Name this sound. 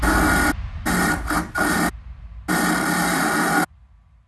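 static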